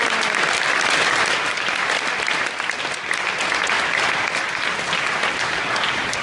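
Large audience applauding an award honoree, the clapping slowly dying down toward the end.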